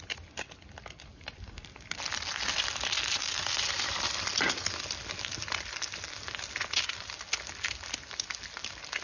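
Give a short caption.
A utensil stirring and scraping food in a metal frying pan, with scattered clinks.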